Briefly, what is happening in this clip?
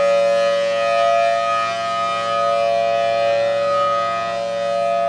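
Federal Signal Thunderbolt outdoor warning siren sounding a steady alert tone, its level slowly swelling and fading as the horn rotates. This is the 2-minute Alert signal of a weekly siren test.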